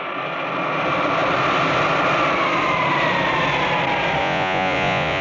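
Jet airliner engines running, a loud steady rush with a whine that falls slowly in pitch throughout.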